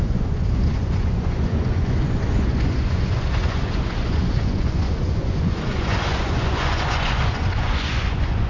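Wind buffeting the microphone of a camera on a skier running downhill, a steady low rumble, under the hiss of skis on packed snow. The ski hiss grows louder and brighter for a couple of seconds past the middle, then drops back.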